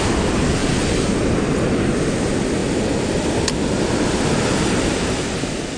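Ocean surf washing up the beach close by: a steady rushing wash with a heavy low rumble, with one short click about three and a half seconds in.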